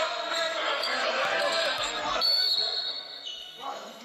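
Basketball drill on a hardwood gym floor: sneakers squeaking, a ball bouncing and players calling out over one another, in a large echoing gym. After about two and a half seconds it quietens and a steady high tone is heard, dropping a step in pitch.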